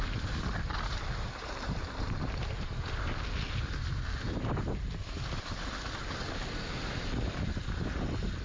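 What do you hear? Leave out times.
Wind rushing over an action camera's microphone during a fast mountain-bike descent, mixed with the tyres rolling over the dirt trail.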